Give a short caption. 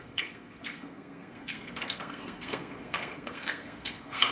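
Eating sounds: chopsticks clicking against a small bowl and mouth sounds of chewing rice and steamed fish, heard as a scatter of short clicks and smacks.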